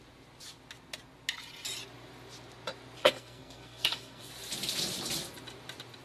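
A knife blade and utensils clinking against a melamine dish and metal tray: several light clicks and one sharp clink about halfway through. Near the end comes a short rustling patter as small cubes are tipped from a plastic cup.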